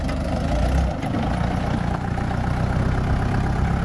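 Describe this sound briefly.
Old army jeep's engine running and revving repeatedly, its pitch rising and falling, as it is driven on loose dirt with soil weighting its rear; the rear tyres slip on the dirt and the front wheels do not lift.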